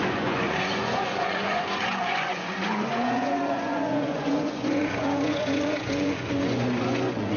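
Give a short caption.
3-litre banger racing cars running on the track, several engines revving up and down over one another.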